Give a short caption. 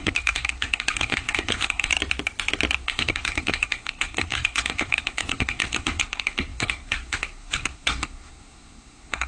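Continuous fast typing on a KBD67 Lite R3 mechanical keyboard with a polycarbonate plate, Outemu Cream Green switches and Domikey Fading Cherry-profile PBT keycaps: a dense run of keystroke clicks.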